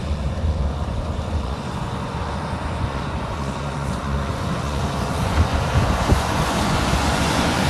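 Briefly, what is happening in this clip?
Heavy diesel water truck's engine running as it drives closer.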